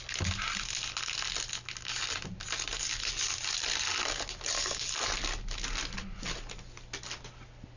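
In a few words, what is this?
card pack wrapper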